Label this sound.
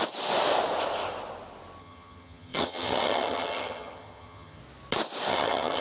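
pistol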